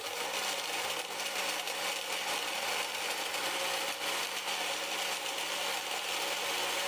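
Personal bullet-style blender switching on and running at a steady pitch, its motor humming under the whirr of the blades as it blends banana, evaporated milk and ice into a shake.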